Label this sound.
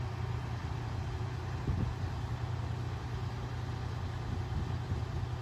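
fire truck engine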